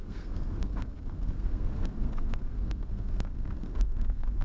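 Car driving along a street, heard from inside: a loud low rumble of engine and road with wind buffeting the microphone, and frequent sharp clicks, two or three a second at irregular spacing.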